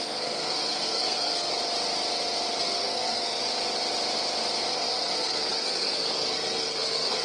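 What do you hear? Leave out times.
Multi-needle quilting machine running at high speed: a loud, steady mechanical whir of its needle bars and drive that holds even throughout.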